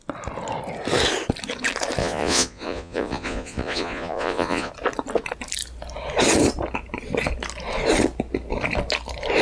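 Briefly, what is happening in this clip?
Close-miked eating of cream-sauced noodles: slurping, chewing and wet mouth sounds in a run of loud bursts.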